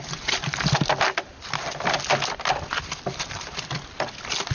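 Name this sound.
fish and net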